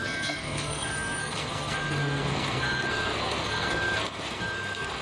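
Front-discharge concrete mixer truck's reversing alarm beeping about once a second, each beep about half a second long, over the steady noise of the truck at work.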